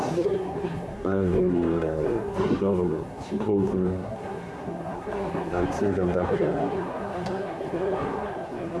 :jaramanah: :english teacher at skyline center: - sixteen
Syria